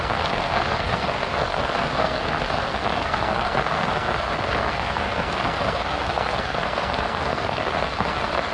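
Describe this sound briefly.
Heavy rain falling steadily, an even dense hiss of drops that holds at the same level throughout.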